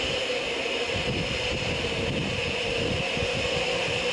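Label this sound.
machine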